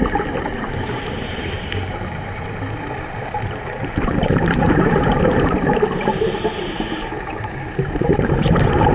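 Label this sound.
scuba regulator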